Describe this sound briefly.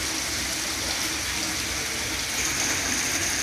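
Water from an indoor rockery fountain falling in thin cascades from the artificial rocks and splashing steadily into its pond.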